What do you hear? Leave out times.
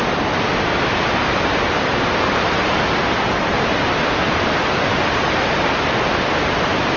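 Steady, loud, even hiss that never changes, with no other sound in it: noise on the soundtrack of a silent home-movie transfer.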